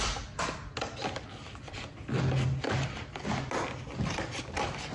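Scissors cutting through cardboard packaging: an irregular series of sharp snips and crunches, the loudest about two-thirds of the way through.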